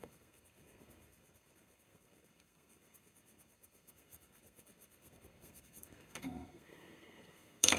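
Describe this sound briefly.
Coloured pencil strokes on hot-press watercolour paper, faint for most of the time.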